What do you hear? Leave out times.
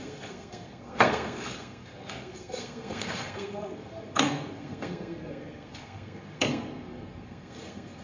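Broom sweeping a tiled floor.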